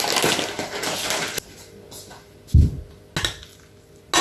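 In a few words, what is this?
plastic bag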